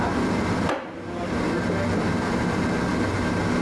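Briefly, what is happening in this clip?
Hot air welding tools' blowers running steadily in a roofing training shop: a loud, even rushing noise with a steady whine.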